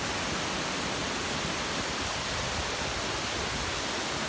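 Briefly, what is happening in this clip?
Waterfall and rocky mountain stream: loud, steady rush of white water pouring over rocks.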